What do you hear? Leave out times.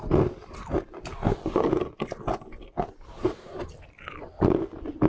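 Mouth eating sounds.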